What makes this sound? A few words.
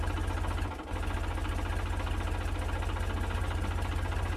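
tractor engine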